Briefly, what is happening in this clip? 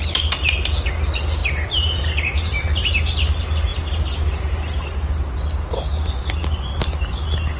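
Small songbirds chirping and singing in short phrases over a steady low rumble.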